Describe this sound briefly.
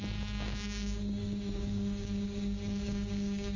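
Small quadcopter drone's propellers humming steadily, a strong low pitch with a stack of overtones.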